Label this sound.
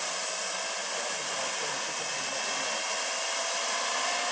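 model helicopter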